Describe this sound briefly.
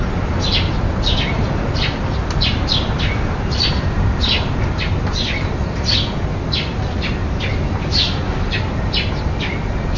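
Eurasian tree sparrows chirping.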